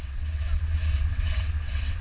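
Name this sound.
ship rumble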